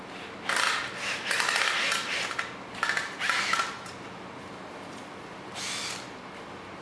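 Cordless drill-driver driving screws into the metal frame of a flat-packed wall cabinet, in several short runs between about a half and four seconds in, with one more short burst about five and a half seconds in.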